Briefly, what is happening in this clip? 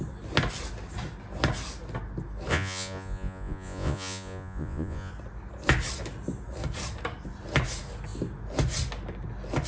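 Kitchen clatter: irregular knocks, clacks and clinks as dishes, cupboard doors and utensils are handled and put away, over a steady low hum.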